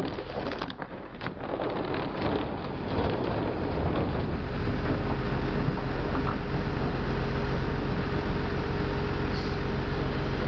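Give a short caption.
Heavy-transport vehicle's diesel engine running steadily, under irregular rumbling and scraping as heavy plastic ground protection mats are dragged and laid on the road surface.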